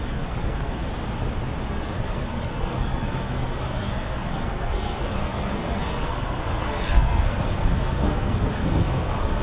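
Wind buffeting the microphone outdoors: a steady rushing noise with gusty low rumbles, one stronger gust about six and a half seconds in.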